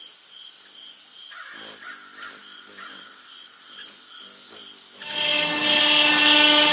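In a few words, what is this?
CNC router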